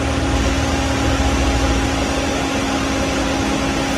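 Ice maker running: a steady mechanical hum carrying a faint fixed tone, over an even hiss.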